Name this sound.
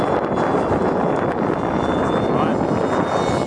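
RC jet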